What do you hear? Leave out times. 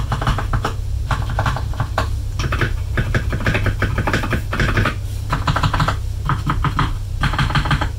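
Typing on a modded Filco Majestouch mechanical keyboard with Krytox 205g0-lubed NovelKeys Cream linear switches on a polished brass plate. Dense runs of keystroke clacks come in bursts, with brief pauses between them.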